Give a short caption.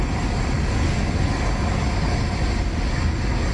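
Embraer KC-390's twin IAE V2500 turbofan engines running steadily as the transport jet flies a banking pass overhead: a deep, even rumble with a faint high whine.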